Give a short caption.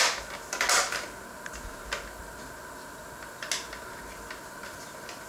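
Scattered sharp clicks and knocks of things being handled, in small clusters.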